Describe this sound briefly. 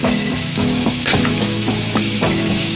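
Sliced potatoes and red onion sizzling in oil in an aluminium frying pan, with a metal spoon stirring and scraping them against the pan in scattered sharp clicks.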